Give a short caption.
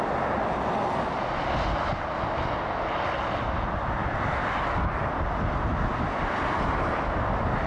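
Motorway traffic: lorries and cars passing on a wet dual carriageway, a continuous rush of tyre and engine noise that swells as each vehicle goes by.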